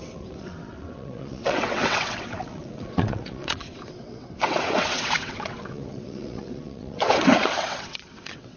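A hooked pike thrashing at the water's surface, splashing hard three times: about one and a half seconds in, about four and a half seconds in, and loudest about seven and a half seconds in.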